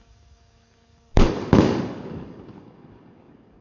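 Two aerial firework rockets bursting overhead: two sharp bangs less than half a second apart, each followed by a long echoing tail that fades out over about a second and a half.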